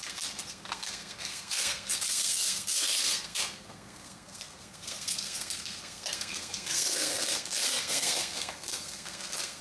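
Wrapping paper being torn and rustled off a present by hand, in several short ripping bursts. The loudest come about one and a half to three seconds in and again around six and a half to seven and a half seconds in.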